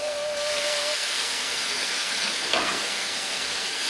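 Seasoning liquids (Shaoxing wine, soy sauce, chicken broth) hitting a very hot carbon-steel wok, sizzling loudly with a hiss of steam that grows brighter about half a second in. A thin steady tone stops about a second in.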